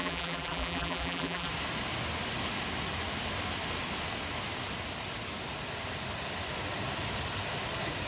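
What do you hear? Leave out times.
Waterfall on a mountain river.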